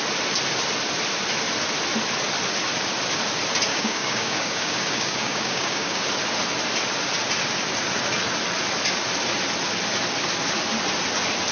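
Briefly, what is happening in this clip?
Steady rain falling: an even hiss, with scattered sharper ticks of drops striking close by.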